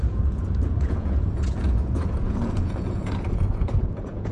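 Irregular light clicks and taps of walking a leashed dog over stone paving, over a steady low rumble of city traffic.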